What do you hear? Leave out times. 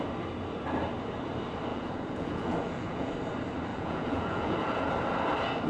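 Kintetsu 23000 series Ise-Shima Liner electric express running along the line, heard from inside the front passenger cabin.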